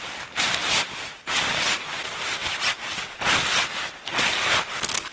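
Tent fabric rustling and crinkling in repeated swishes as it is bundled up and stuffed into its stuff sack.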